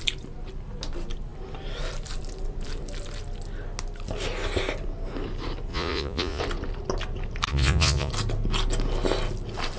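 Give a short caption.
Close-miked chewing of mutton curry and rice eaten by hand: a steady run of wet smacking and squelching mouth sounds, with fingers squishing gravy-soaked rice.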